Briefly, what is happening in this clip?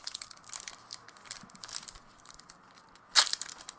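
Foil wrapper of a 2015 Panini Select Soccer card pack crinkling and tearing as it is ripped open by hand.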